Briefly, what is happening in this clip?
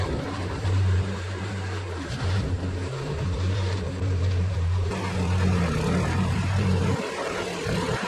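Petrol walk-behind lawn mower's engine running steadily with a low, even hum while the mower cuts long, overgrown grass.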